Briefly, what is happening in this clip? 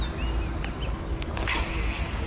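A baitcasting rod being cast.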